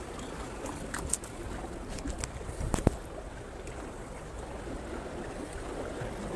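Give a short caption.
Steady low wash of water at the fishing spot.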